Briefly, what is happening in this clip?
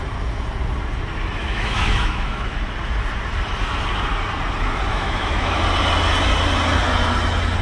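Road and traffic noise heard from a moving car: a steady low rumble of engine and tyres.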